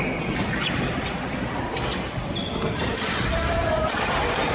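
Badminton rally: sharp cracks of rackets hitting the shuttlecock, one of them at about four seconds in, and brief squeaks of shoes on the court floor, all echoing in a large hall. Voices can be heard in the background.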